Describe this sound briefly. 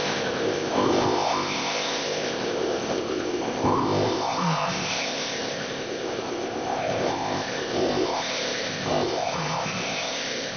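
Stihl FS 75 trimmer's small two-stroke engine running on stale gasoline.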